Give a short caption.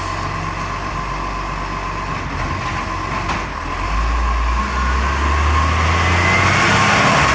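Garbage truck's diesel engine running with a steady high whine and a few sharp knocks.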